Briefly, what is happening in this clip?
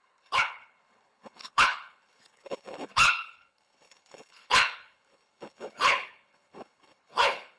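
A dog barking.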